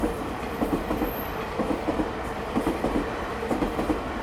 Deyu Rd., Pingzhen Dist., Taoyuan City - Railways
In the railway level road, Traffic sound, Train traveling through
Zoom H2n MS+XY